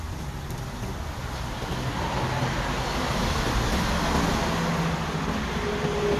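Steady rumbling roar of the fire burning at the bottom of a roast-duck drum oven, swelling a little louder partway through.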